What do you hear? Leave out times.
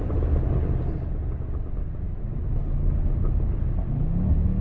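Turbocharged 2.0-litre four-cylinder engine of a Stage 3 Volkswagen Golf R, heard from inside the cabin under hard acceleration. It is a loud low drone whose pitch climbs and falls back at each gear change.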